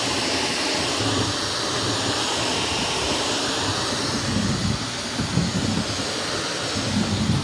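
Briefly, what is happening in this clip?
Shark Navigator Lift-Away Professional upright vacuum cleaner running steadily while it is pushed back and forth across a hardwood floor.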